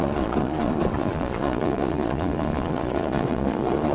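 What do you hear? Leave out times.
Small 0-4-2T steam tank engine running along the track, heard close from low on the engine: a steady rumble with wheels clacking over the rail joints and a thin high squeal that comes and goes.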